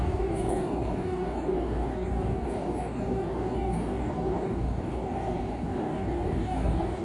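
Seoul Subway Line 2 electric train running across a river bridge: a steady running noise of wheels on rail and traction equipment, strongest in the low end.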